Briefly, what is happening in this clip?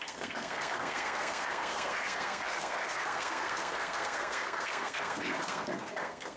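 Audience applauding.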